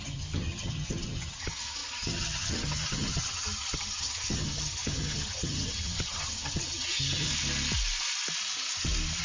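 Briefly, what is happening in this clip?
Chunks of burbot frying in butter in a small pan on a canister camp stove.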